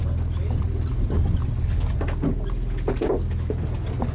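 Steady low drone of the fishing boat's machinery, with a few short knocks on deck, the loudest about three seconds in.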